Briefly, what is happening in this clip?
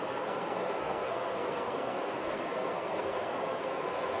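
Fendt 718 Vario tractor working a Lely Terra power harrow and Combi-Pneumatic seed drill in the field: a steady machinery drone with a steady whine over it. It eases a little.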